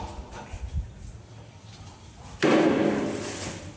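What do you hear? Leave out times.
Some light knocking.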